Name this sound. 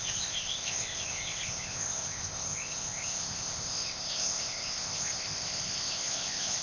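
cricket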